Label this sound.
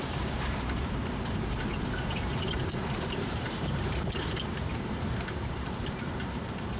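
car engine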